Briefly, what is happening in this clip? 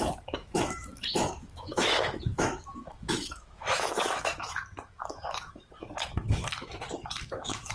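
Wet, smacking chewing of a mouthful of pork curry and rice, with the squelch of curry-soaked rice being worked by the fingers and pushed into the mouth. It comes as a quick, irregular run of short wet clicks.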